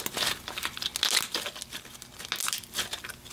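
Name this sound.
slime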